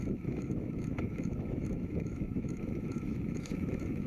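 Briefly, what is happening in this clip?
Wind buffeting the microphone of a bike-mounted camera on a moving road bike, with steady tyre and road rumble.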